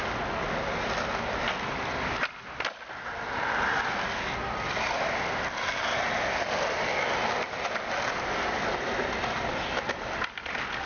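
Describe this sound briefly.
Skateboard wheels rolling on smooth pavement, with several sharp clacks of the board hitting the ground as tricks are popped and landed.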